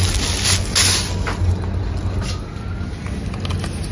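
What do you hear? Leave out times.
Thin plastic produce bags rustling and crinkling as groceries are handled into a shopping basket, with a few sharp knocks.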